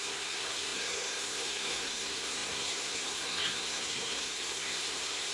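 Steady even hiss, with one light tap of a spoon against a metal pressure cooker about three seconds in as a spoonful of spice is added.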